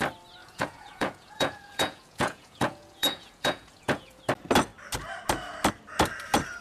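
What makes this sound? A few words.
mortar and pestle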